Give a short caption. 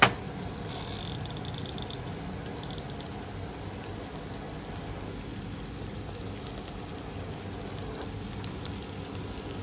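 Lemon-garlic butter sauce sizzling and bubbling in a pan.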